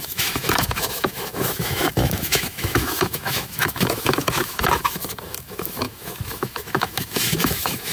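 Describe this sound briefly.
Hands working at the plastic blower motor housing under a pickup's dashboard: irregular clicks, taps and rustling.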